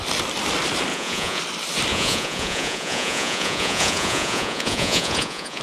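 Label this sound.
tent fabric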